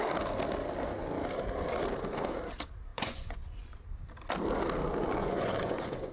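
Skateboard rolling on a transition, the wheels giving a steady rumble. Sharp clacks of the board land at the start and twice close together about three seconds in, and the rolling picks up again with another clack at about four and a half seconds.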